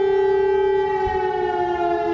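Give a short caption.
Fire brigade alert siren sounding the call-out alarm.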